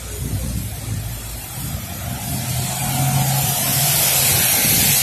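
A car driving by on a wet road: a low engine hum and the hiss of tyres on wet tarmac, getting louder from about two seconds in.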